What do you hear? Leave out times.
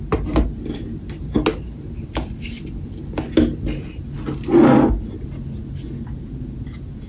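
Handling noise from a metal LED desk lamp: a scattering of light knocks and clicks as its arm is moved and positioned over the base.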